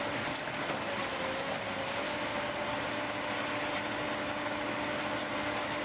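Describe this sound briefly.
A tracked excavator's diesel engine runs steadily under load while its hydraulic scrap shear cuts and crushes car scrap, with continuous metal crunching and creaking.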